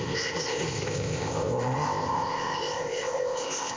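Rally car engine running hard as the car comes along the stage, its note climbing through the second half.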